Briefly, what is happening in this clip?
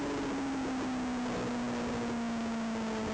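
Suzuki GSX-R600 inline-four race engine heard onboard at race pace: its pitch climbs through the revs in steps.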